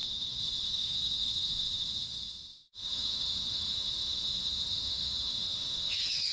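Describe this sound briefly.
Steady high insect drone under bird calls.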